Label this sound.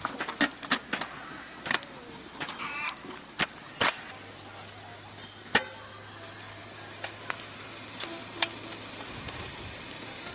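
wood fire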